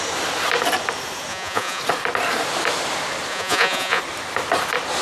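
Kitchen knife cutting raw beef liver into cubes on a wooden chopping board: irregular sharp taps of the blade striking the board, more than a dozen of them.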